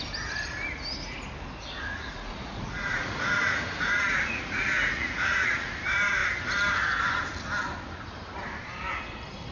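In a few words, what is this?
crow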